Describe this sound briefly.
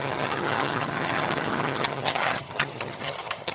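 Skateboard wheels rolling on concrete, with a string of sharp clacks from the board popping, landing and hitting a ledge.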